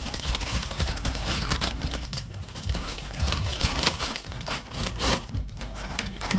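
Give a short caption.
Plastic grocery packaging, including a plastic bag of grapes, crinkling and rustling in irregular crackles as it is handled.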